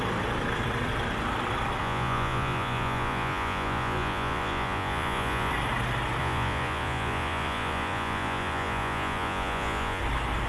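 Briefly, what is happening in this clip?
DAF CF85's PACCAR 460 bhp turbo diesel, a straight-six, idling steadily, with a low hum under an even mechanical noise.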